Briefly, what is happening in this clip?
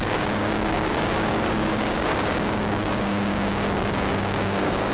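Onboard sound of a Park Flite Super Cub RC plane in flight: its motor and propeller run with a loud, steady hum right at the camera. The pitch shifts slightly a few times.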